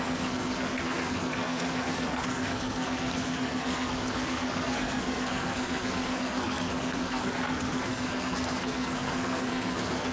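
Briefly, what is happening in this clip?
Steady recorded rain falling, an even hiss with scattered faint drop ticks, with a steady low tone held underneath it.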